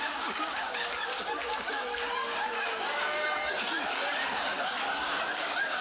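Studio audience laughing: many voices overlapping in one long, steady wave of laughter.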